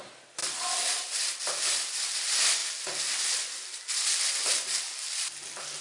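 Thin plastic bags crinkling and rustling as hands dig through bundles of embroidery thread, starting about half a second in and going on unevenly with small surges.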